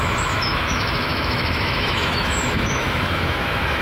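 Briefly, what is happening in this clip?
Jet airliner on approach to land.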